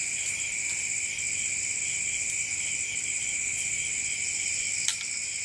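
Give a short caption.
Night insect chorus: several insects trilling steadily at high pitch, some in a continuous ring and others pulsing rapidly.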